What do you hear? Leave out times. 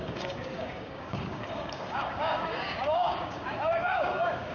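Field sound from a small-sided football match on artificial turf.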